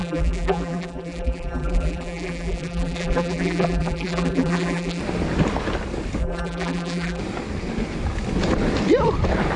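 Mountain bike ridden fast down a dirt trail, heard from a camera mounted on the rider: wind buffeting the microphone over tyre rumble on dirt, with the bike clicking and rattling over bumps. A short rising-and-falling tone sounds about nine seconds in.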